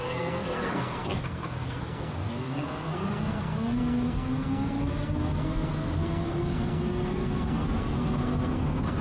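Tram pulling away, its electric traction motors whining and rising in pitch as it gathers speed over a steady running rumble. There is a sharp click about a second in.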